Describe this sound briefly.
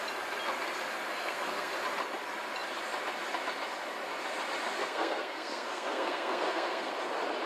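Korail CDC diesel commuter railcar train passing across a bridge: a steady rumble of engine and running gear.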